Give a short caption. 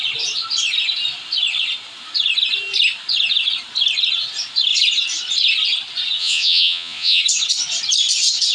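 Budgerigars chirping and chattering.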